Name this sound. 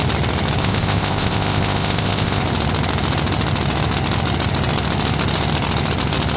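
race car engine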